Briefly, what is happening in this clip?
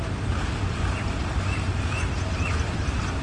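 Outdoor ambience.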